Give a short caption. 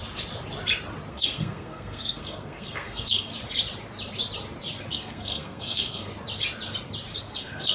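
A flock of house sparrows and Eurasian tree sparrows chirping.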